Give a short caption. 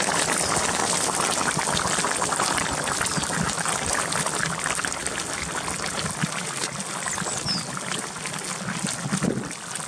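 Tomato sauce with chicken and vegetables boiling in a frying pan over a campfire: a steady bubbling.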